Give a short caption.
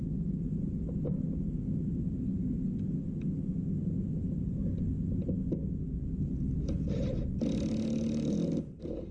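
Makita cordless reciprocating saw cutting through the metal frame of a washing machine tub, running steadily.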